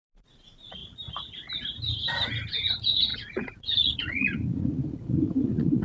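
Small birds chirping in a quick, twittering run of high notes with short rising and falling glides, starting about half a second in and stopping near the two-thirds mark. A low, uneven rumbling noise takes over for the last couple of seconds.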